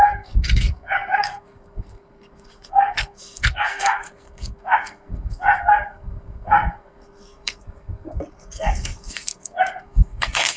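A dog barks repeatedly in short, irregular barks while scissors snip through a brown-paper parcel's wrapping and tape, with clicks and paper rustling between the barks.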